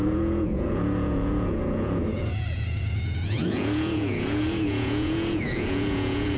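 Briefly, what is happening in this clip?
Car engine revving hard under full acceleration in a drag race.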